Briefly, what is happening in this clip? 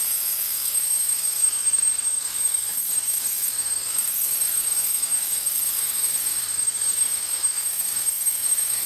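CNC plasma cutter torch cutting steel plate: a loud, steady hiss with a thin, constant high whine from the arc.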